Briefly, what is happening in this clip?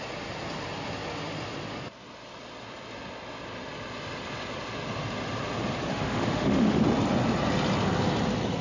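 Engines of snow-clearing heavy machinery, a tractor and a backhoe loader, running as they push snow, with a rough rushing noise.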